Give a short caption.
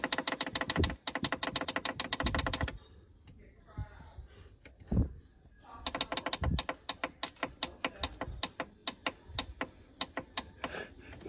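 DVD player's front-panel buttons clicking and its disc-tray mechanism clicking and buzzing as it tries and fails to eject.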